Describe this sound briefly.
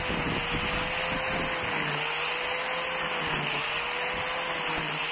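Angle grinder with a chain carving disc running and cutting into wood: a steady motor whine that sags briefly in pitch now and then as it is pushed into the wood, over the rasp of the chain teeth.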